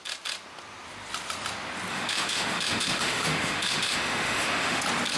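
Several pairs of scissors cutting a ribbon at once: quick, sharp snipping clicks that come thicker from about halfway through, over a background hubbub that grows louder.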